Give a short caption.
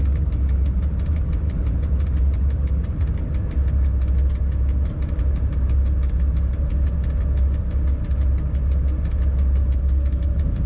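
Steady low rumble and hum inside a freight locomotive's driving cab, even throughout with no sudden sounds.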